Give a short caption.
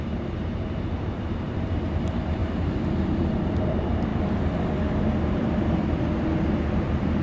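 Steady low hum of vehicle engines running, with steady high-pitched insect calls over it.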